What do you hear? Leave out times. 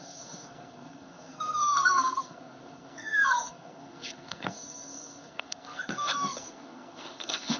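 Jack Russell terrier puppy whining again and again, each high cry falling in pitch.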